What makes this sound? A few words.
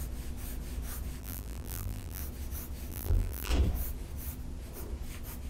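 drawing strokes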